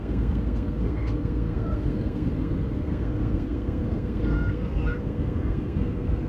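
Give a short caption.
Steady low rumble of jet airliner engines with a constant whining hum, even in level throughout.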